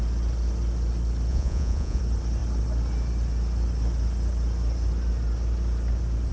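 A narrow-gauge train's engine running steadily as the train moves along the track: a constant low drone.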